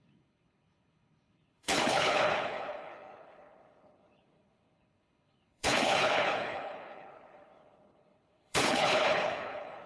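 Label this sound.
rifle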